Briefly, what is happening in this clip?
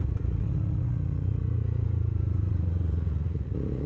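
Suzuki GSX-R150's single-cylinder engine through an aftermarket racing exhaust fitted with a dB killer, heard from the rider's seat as the bike slows in traffic. The engine note drops off the throttle.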